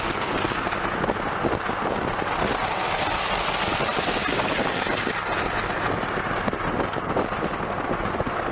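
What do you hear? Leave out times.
Road and drivetrain noise inside the cabin of a moving full-size Jeep Wagoneer: a steady rushing din thick with small crackling knocks and rattles, its hiss swelling and easing a few times.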